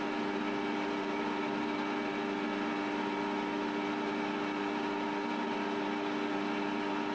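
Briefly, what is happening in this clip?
Optimum D180x300 mini lathe running at a steady speed, its drive giving a constant multi-tone whine, while a carbide-insert tool takes a turning cut on a tapered metal workpiece.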